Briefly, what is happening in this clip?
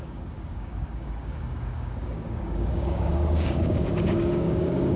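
Several high-performance cars accelerating away one after another, their engines revving up through the gears.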